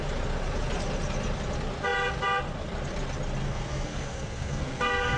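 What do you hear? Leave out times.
Road traffic heard from inside a moving taxi: steady engine and road rumble, with vehicle horns honking.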